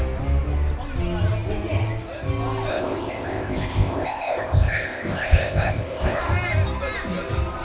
Wedding Banquet, The weather is very hot